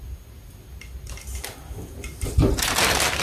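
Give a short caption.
An iron pressing fabric through parchment paper makes only faint light ticks.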